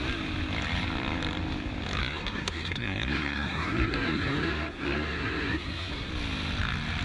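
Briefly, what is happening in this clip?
Sport ATV engine at racing speed, its pitch climbing and dropping back again and again as the rider throttles and shifts, with steady wind rush and frequent sharp knocks and clatters from the rough ground.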